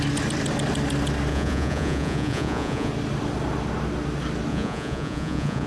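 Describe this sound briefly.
Lawn mower engine running steadily at a constant pitch, gradually growing fainter.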